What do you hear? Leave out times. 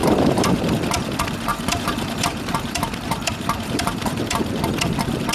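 Vintage stationary engine running steadily.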